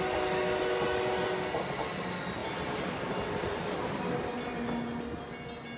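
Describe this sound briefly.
Amtrak Acela train running past and away.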